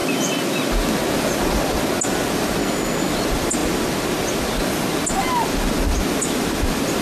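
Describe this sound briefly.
Steady rush of flowing river water.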